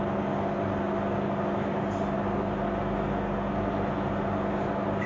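Menumaster commercial microwave oven running with a steady hum while heating a cup of water on its newly replaced magnetron. About four and a half seconds in, the hum cuts off and a long, steady, high end-of-cycle beep begins as the timer runs out.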